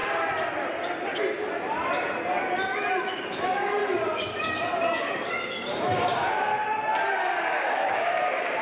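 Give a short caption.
Basketball being dribbled on a hardwood gym floor during a game, with spectators' voices and shouts echoing in the hall around it.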